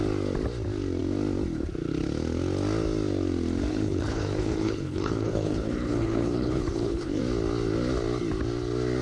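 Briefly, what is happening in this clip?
Kawasaki KLX 140L dirt bike's small single-cylinder four-stroke engine under way on a trail, its revs rising and falling over and over as the throttle is worked and eased.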